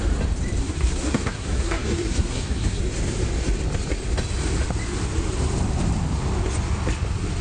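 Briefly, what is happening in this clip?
Freight train cars, boxcars and a tank car, rolling past with their steel wheels clicking over the rail joints, over a steady rumble.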